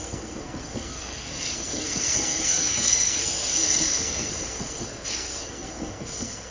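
Passenger train's stainless-steel coaches passing at speed, wheels rumbling on the rails with a thin, high-pitched wheel squeal that swells about halfway through and fades toward the end.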